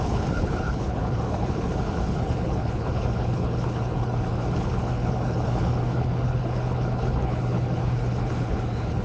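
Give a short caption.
Car driving on a paved road, heard inside the cabin: a steady drone of tyre and engine noise.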